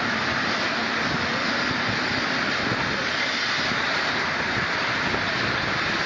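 Paris Métro MP 59 rubber-tyred train running at speed through a tunnel, heard from on board: a steady, loud roar of tyres and running gear.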